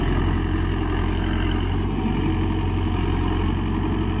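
Mahindra Yuvo 585 Tech Plus 4WD tractor's four-cylinder diesel engine running steadily under load while pulling a five-tine cultivator through the soil.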